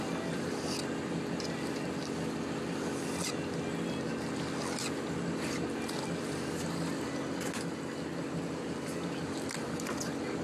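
Fishing boat's engine running with a steady hum. A few sharp knocks and clicks come over it, the loudest about seven and a half seconds in, as the salmon and its fillets are handled in the plastic cleaning box.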